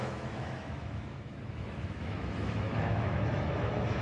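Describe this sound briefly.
A pack of street stock race cars running hard around an oval track, a dense continuous engine noise that rises and falls as the field passes.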